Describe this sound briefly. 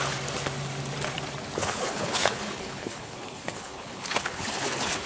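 A steady low engine hum under water lapping and trickling at the shoreline, with scattered sharp clicks and knocks.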